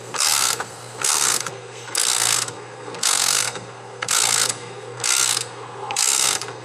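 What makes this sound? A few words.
ratchet wrench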